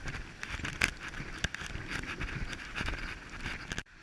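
Heavy rain pouring down, with many sharp taps of raindrops striking the chest-mounted GoPro. The sound cuts off suddenly about four seconds in.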